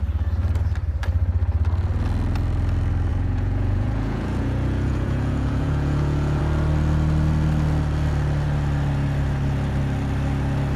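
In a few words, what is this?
ATV engine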